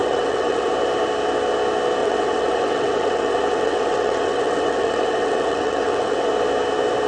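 Low, steady hiss with faint constant hum tones and no distinct events: room tone and recording noise.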